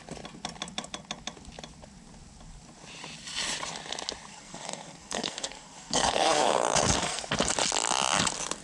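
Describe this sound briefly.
Broken motorcycle drive chain clinking and rattling as it is handled, with boots crunching on coarse gravel.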